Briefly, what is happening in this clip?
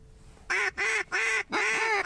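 Mallard duck call blown by a hunter: long runs of fast, loud quacks in several strings, broken by short pauses.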